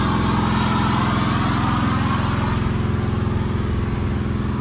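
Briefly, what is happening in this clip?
Pressure washer's small engine running steadily while a foam cannon sprays soap onto a semi truck, with a hiss of spray over the engine drone.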